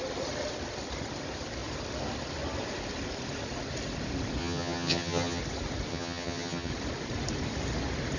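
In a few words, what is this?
wind and rain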